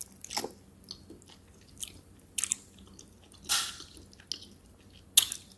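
A person biting and chewing a piece of stewed cow foot, with irregular short mouth sounds and quiet gaps between them, one a little longer in the middle.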